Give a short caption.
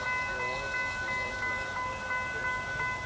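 Distant BNSF intermodal freight train approaching at speed.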